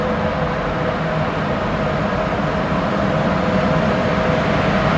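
Electric locomotive and its train approaching: a steady hum with a few held tones, growing slowly louder.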